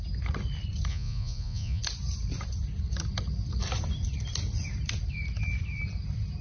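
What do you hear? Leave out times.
Birds chirping in short high calls over a steady low rumble, with about six sharp snaps and clicks of dry sticks being laid and broken on a small campfire.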